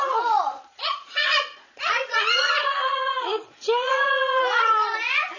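Excited high-pitched children's voices, squealing and exclaiming in short bursts with brief pauses.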